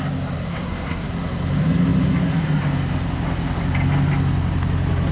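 Chevrolet Silverado pickup's engine running steadily, getting louder about one and a half seconds in.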